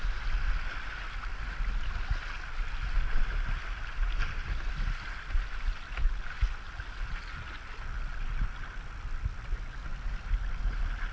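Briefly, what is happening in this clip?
River water rushing and splashing around a kayak being paddled down a fast, shallow stretch, with a steady hiss of flowing water and a low rumble of wind on the microphone.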